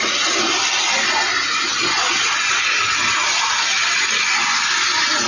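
Chicken pieces and onions frying in oil in an open kadai, a steady hiss of sizzling.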